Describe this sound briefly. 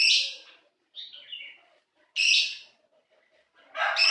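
Caged lovebirds calling.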